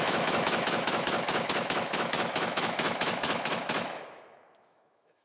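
Ruger Mini-14 rifle (.223/5.56) fired rapidly in semi-automatic, about twenty shots at roughly five a second. The shooting stops about four seconds in and the echo dies away over the next second.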